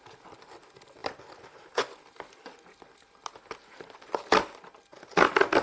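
Cardboard shipping box being opened by hand: rustling and crinkling with a few sharp rips of its flaps and tape, the loudest near the end.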